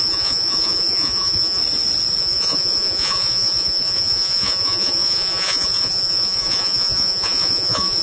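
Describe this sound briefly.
Steady, high-pitched drone of insects in the forest, with several sharp clicks and scrapes from a small metal blade digging into the soil.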